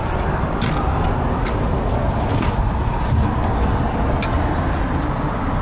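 A few sharp metallic clicks and one dull knock about halfway through, from hand work on a leaking hydraulic fitting on a military wrecker's boom, over a steady low rumble.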